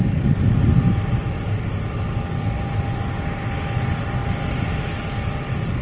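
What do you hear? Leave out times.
Insects chirping steadily in a fast, even pulsing rhythm.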